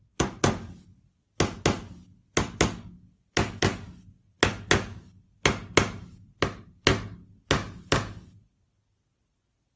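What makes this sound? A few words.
hammer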